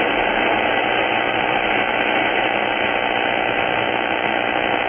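Steady shortwave static hiss from a Tecsun S-2200x receiver in lower sideband mode, tuned across an empty stretch of the 80-meter amateur band. It sounds muffled, with no high end, because of the receiver's narrow sideband filter.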